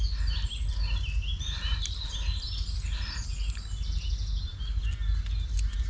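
Songbirds chirping and singing, with a short fast trill about four and a half seconds in, over a steady low rumble.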